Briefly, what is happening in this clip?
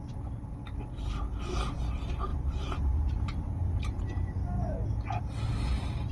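Close-miked eating by hand: chewing and mouth sounds from rice and chewy buffalo skin, with many short sharp clicks from fingers and food against a steel plate.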